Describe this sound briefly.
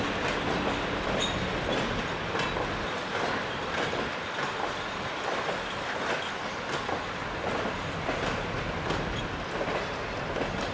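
Freight train of open-top wagons rolling past: a continuous rumble of steel wheels on the rails, with many irregular clicks as the wheels cross rail joints.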